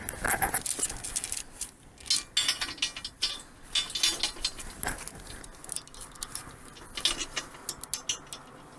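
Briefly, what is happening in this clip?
Irregular metallic clinks, rattles and scrapes of a steel wheel boot being handled and fitted against a car's tyre, with a few sharper clanks now and then.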